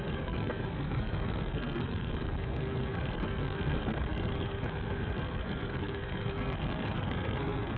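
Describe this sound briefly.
A vehicle's engine running at road speed, heard from on board under steady wind rush.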